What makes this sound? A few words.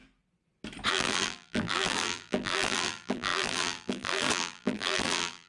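nail gun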